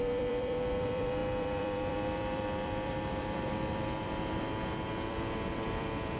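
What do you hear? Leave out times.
Yamaha R1's crossplane inline-four engine under throttle in fifth gear at very high speed, over steady wind rush.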